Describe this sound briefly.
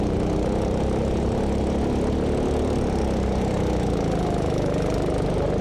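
Go-kart's small petrol engine running hard, close to the microphone. Its pitch drops as it slows for the corners and climbs again as it accelerates out of them, several times over.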